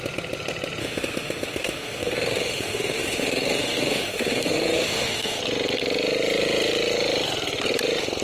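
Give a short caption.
Trials motorcycle engine running at low revs and blipped up and down in short surges.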